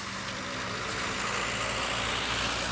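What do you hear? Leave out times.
Tractor diesel engine running steadily under load, driving a mounted mower through long grass.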